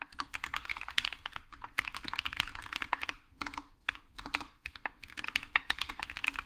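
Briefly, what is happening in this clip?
Mechanical keyboard fitted with Alpaca linear switches being typed on quickly and without a break, a dense run of keystrokes with a few short pauses.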